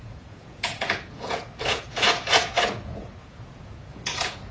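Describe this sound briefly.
Scattered light metallic clicks and clinks of small nuts and washers being handled and threaded by hand onto bolts set in a wooden board.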